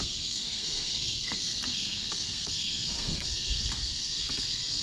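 Steady, high-pitched insect chorus droning without a break, with a few faint scattered clicks.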